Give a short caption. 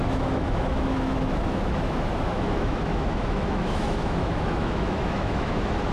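Steady city street traffic.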